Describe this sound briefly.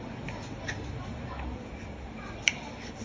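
Kitchen knife cutting a roll of soft potato dough into pieces on a wooden cutting board: about six faint, sharp clicks as the blade meets the board, irregularly spaced.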